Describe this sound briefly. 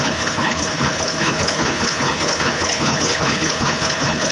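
A 22 hp 'Black' desi diesel engine running steadily with a fast, even knocking beat.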